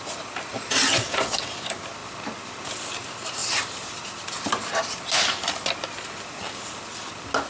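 Fiskars paper trimmer's sliding blade cutting a strip of patterned cardstock, a short rasp about half a second in, followed by paper being slid and handled with light scrapes and a sharp tap a little past halfway.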